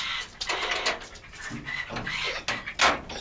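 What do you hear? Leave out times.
Scattered knocks and clicks with chickens clucking.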